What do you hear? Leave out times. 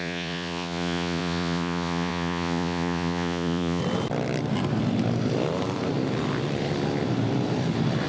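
Several pit bike engines running at once, revving up and down as the bikes race, with the pitch rising and falling with the throttle.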